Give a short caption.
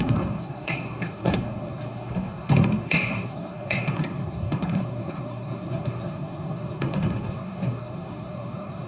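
Wooden spatula stirring chicken curry in a pot, with scattered light knocks and taps of the spatula against the pot.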